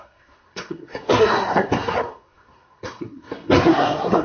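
A young man gagging, retching and coughing while trying to swallow a locust, in two long rough bouts about a second in and about four seconds in, with saliva drooling from his mouth.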